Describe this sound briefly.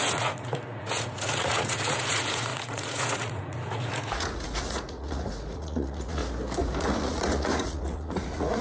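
Thin plastic grocery bag rustling and crinkling as a packed lunch is handled and stuffed into a backpack, with the backpack's zippers being pulled in short rasps.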